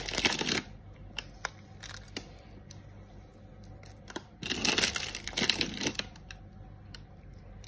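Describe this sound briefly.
Dark demerara sugar sprinkled from its packet over cake batter.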